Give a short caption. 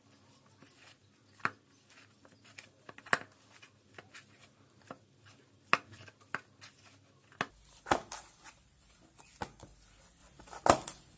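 Hand mixing and kneading a gram-flour and rice-flour dough in a steel bowl.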